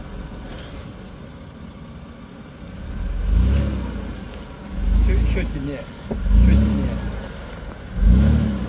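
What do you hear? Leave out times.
Toyota Land Cruiser Prado SUV's engine working through deep diagonal ruts off-road.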